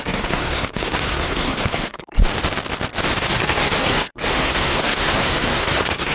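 Steady hiss of a silent film transfer, with a sharp click about two and a half seconds in and two brief dropouts where the sound cuts out.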